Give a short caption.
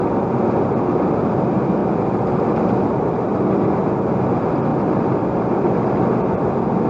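Steady road and tyre noise of a car cruising at about 100 km/h, heard from inside the cabin, with no change in level throughout.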